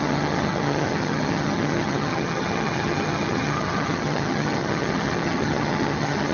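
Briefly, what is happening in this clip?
CNC router spindle running steadily as it cuts an aluminum composite panel, a continuous even machining noise.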